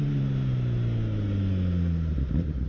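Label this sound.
motorcycle exhaust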